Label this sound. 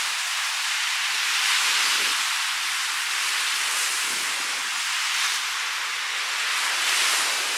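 waves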